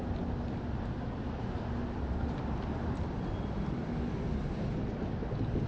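Steady outdoor background noise: a low rumble with a steady hum that fades out about three and a half seconds in.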